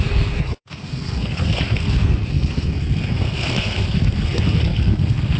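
Wind buffeting the microphone in a gusty low rumble, with small waves lapping at the lake's edge. The sound cuts out completely for an instant about half a second in.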